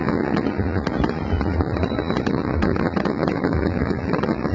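Fireworks display: a dense, continuous barrage of bangs and crackling bursts, many a second, with no let-up.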